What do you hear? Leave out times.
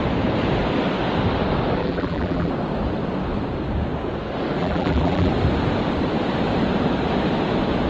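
Ocean surf breaking and foam washing up a sandy beach; the rushing swells and eases several times as the waves come in.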